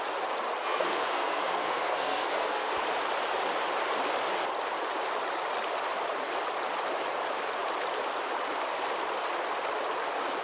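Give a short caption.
Shallow river rushing steadily over a stony riffle, a continuous even wash of moving water.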